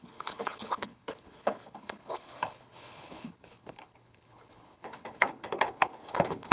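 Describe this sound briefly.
Irregular clicks, knocks and rustles of hands handling an HDMI cable and plugging it into an HDMI port on the back of a TV.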